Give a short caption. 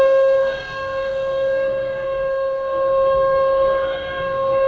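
Federal Signal Thunderbolt 1000 civil defense siren starting up.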